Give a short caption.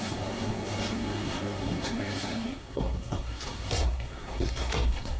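Fiat 500 engine's cylinder head being handled and lowered over its studs onto the cylinder barrels.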